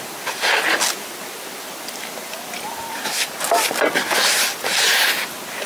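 Hands working in a plastic mixing bowl: soft rustling and scraping, with two sharp clicks about three and a half seconds in, the loudest sounds.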